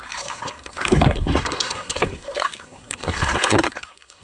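Sea water splashing and sloshing close to the microphone, in two strong surges, one about a second in and another near the end.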